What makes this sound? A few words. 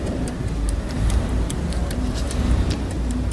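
pocket watch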